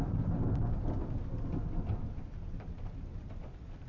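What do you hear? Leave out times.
Heavy rain pattering on a car's windows and roof.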